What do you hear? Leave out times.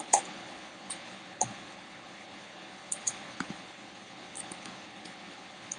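Light, irregular clicking of a computer mouse and keyboard: a dozen or more short clicks in small clusters, some in quick pairs.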